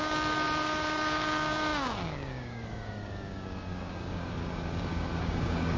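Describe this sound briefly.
FPV aircraft's motors and propellers whining steadily at a high pitch.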